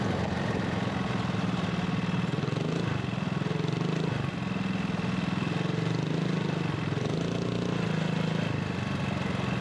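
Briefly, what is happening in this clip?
Predator 459 single-cylinder engine driving a crosskart through a CVT, rising and falling in pitch with the throttle over a rough trail.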